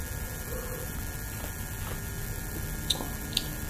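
Steady low electrical hum under a man sipping beer from a glass and swallowing, with two faint mouth clicks a little after three seconds in.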